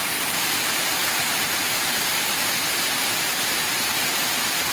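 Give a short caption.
Muddy floodwater rushing fast, a steady, unbroken rush of water, with heavy rain falling.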